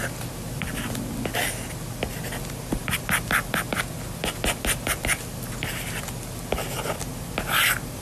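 A stylus tapping and scraping on a tablet's glass screen as lines and short hatching strokes are drawn. It gives a run of quick clicks through the middle, with a few short scratchy strokes.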